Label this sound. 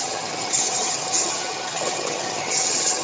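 spray can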